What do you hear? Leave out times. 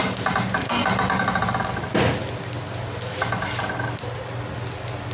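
Slotted spatula scraping quickly back and forth across a white-coated frying pan, spreading melted butter.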